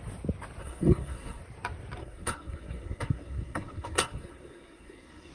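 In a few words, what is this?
clicks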